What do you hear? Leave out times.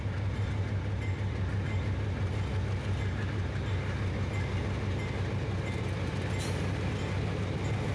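Several diesel freight locomotives running under power as they approach and pass: a steady low engine drone with wheel noise over the rails.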